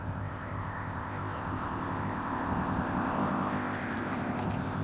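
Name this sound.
outdoor ambience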